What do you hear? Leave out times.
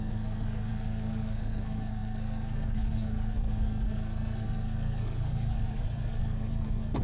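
Car engine running steadily with a low hum, heard from inside the car.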